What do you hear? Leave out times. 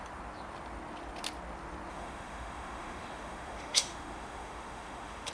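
Scattered sharp clicks and knocks from a handmade folding mountain-bike frame being folded by hand, its clamps and hinged frame parts clicking as they are worked.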